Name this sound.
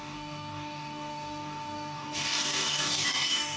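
miter saw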